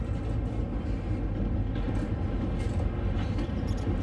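HO scale model train running along the layout track: a steady rumble with a few sharp clicks from the wheels over the rails.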